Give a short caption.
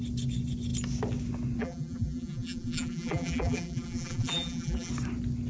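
Scattered light clicks and clinks as a metal dental scaler and a typodont's metal articulator are handled.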